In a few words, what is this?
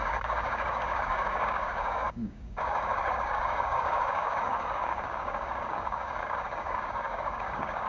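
helicopter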